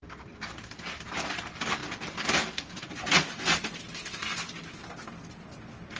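Hacksaw blade sawing through a PPR plastic pipe, cut off after a moment, then a few irregular knocks and scrapes of handling work, the loudest about three seconds in.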